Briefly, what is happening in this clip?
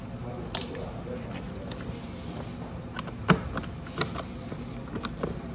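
Sparse sharp clicks and light knocks of hand tools and loose fasteners being handled, four or five of them irregularly spaced, over a low steady hum.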